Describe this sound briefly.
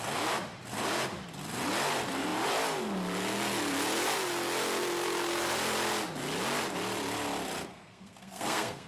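Monster truck engines revving hard during freestyle runs, the pitch swinging up and down over and over.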